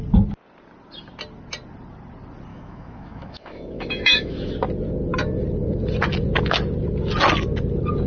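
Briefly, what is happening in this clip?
Scattered metallic clinks and knocks from tools during wheel work on a car, over a steady low background rumble.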